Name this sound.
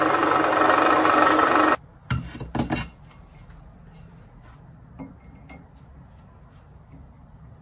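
drill press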